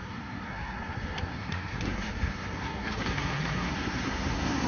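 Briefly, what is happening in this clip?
A rally car driving past.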